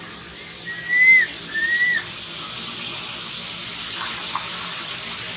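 A sharp click, then two short, high whistle-like calls about half a second apart, each holding its pitch and bending down at the end, over a steady hiss.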